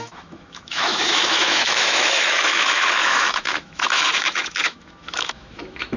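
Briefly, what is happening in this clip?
Protective plastic film being peeled off an acrylic case side panel.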